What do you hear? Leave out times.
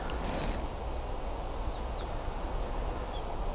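Wind buffeting a microphone muffled under clothing, a steady low rumble.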